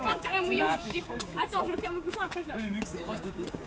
Chatou, France - Taking the train in Chatou station
Taking the train in the Chatou station. A group of young students jokes with a bottle of water.